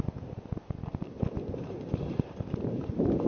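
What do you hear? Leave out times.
Bicycle riding over rough, cracked sea ice: a constant rapid clatter of knocks and rattles as the tyres bump across the uneven ice, louder in stretches.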